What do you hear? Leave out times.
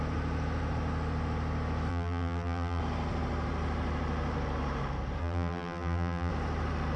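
Heavy diesel engine of a Stalowa Wola Sokół wheel loader running hard under load as the loader pulls on a steel tow cable to drag out a lorry stuck in the mud.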